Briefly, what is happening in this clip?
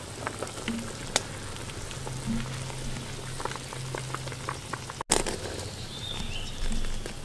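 Scattered clicks, taps and light knocks of handling over a steady low hum, broken by four brief dropouts.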